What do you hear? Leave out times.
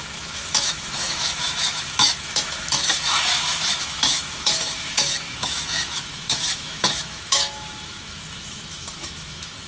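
Metal spatula tapping and scraping against a stainless steel wok while stirring a sweet and sour sauce.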